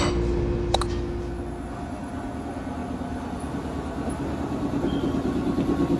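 Kotoden electric commuter train running into a station platform. Its rumble grows louder over the last few seconds as it draws near.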